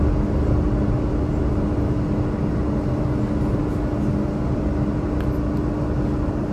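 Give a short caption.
Electric passenger train running, heard from inside the carriage.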